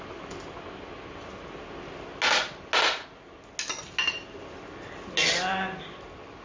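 Cooking pot, lid and metal spoon clanking: about six sharp clanks and scrapes, starting some two seconds in, over a low steady hiss. This is papaya being added to the simmering soup pot.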